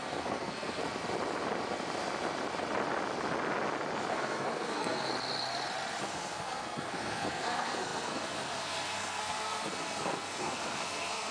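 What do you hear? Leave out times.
Ford four-wheel-drive tractor's diesel engine working under load as it pulls an air seeder, mixed with steady high whines from the seeder.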